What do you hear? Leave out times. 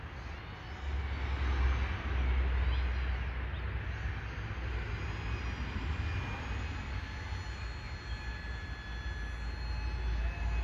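RC paramotor's motor and propeller whining in flight, the pitch gliding up and down as the throttle changes, over a low rumble.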